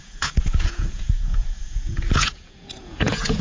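Irregular knocks, scrapes and rustles of tree branches, bark and leaves against the camera and the climber's hands as someone clambers through a fruit tree's branches.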